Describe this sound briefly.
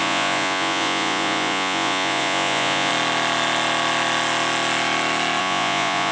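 1995 Cadillac V8 revving up and held at high revs through a tyre-smoking burnout, its spinning rear tyres adding a hiss.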